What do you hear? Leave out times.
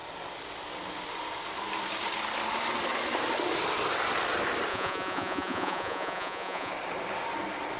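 Three-rail model trains running on metal track.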